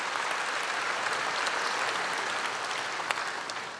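Applause from a large seated assembly in a session hall, swelling up, holding steady, then dying away near the end.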